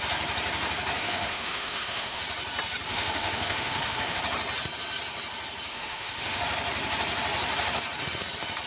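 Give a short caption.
Diesel engine driving a vertical band saw runs steadily while the blade cuts through a log slab. A high rasping hiss of the cut comes and goes several times over the engine's constant rumble.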